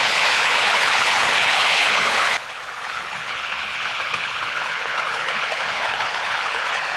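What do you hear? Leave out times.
Hornby OO gauge Class 31 model locomotive running at top speed with its carriages: a steady whirr of the motor and wheels on the track.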